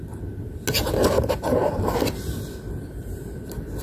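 Handling noise close to the microphone: about a second and a half of scraping and rustling with several clicks, starting about a second in, as small plastic parts are handled during unboxing. A couple of sharp clicks come near the end.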